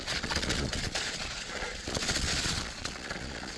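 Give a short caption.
Mountain bike riding fast down a dirt trail covered in dry leaves: tyres rushing and crackling through the leaves, with frequent knocks and clatter from the bike over bumps and wind on the microphone.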